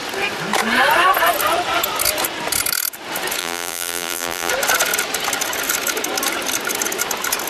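Hand tools clicking and clinking on metal as an engine is dismantled, with a voice in the background.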